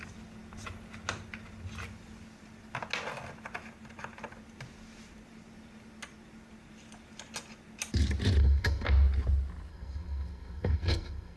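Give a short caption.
Handling noises of a keyboard's plastic case and cable parts being fitted together: scattered clicks, taps and knocks.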